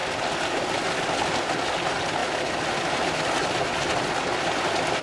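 Water gushing from a row of plastic inlet pipes and splashing into a concrete trout-pond channel, a steady rushing splash; it cuts off shortly before the end.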